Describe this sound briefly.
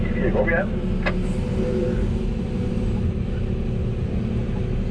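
Volvo EC380E excavator's diesel engine running steadily under load, heard from inside the cab, with a few short knocks.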